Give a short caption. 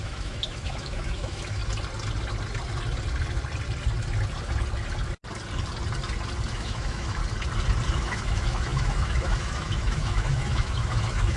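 Aquarium water trickling steadily, with a low rumble underneath.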